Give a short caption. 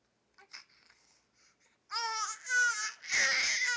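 Baby babbling in high-pitched, drawn-out vocal sounds, several bursts separated by pauses.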